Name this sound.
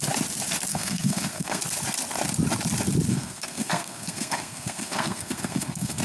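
horse hooves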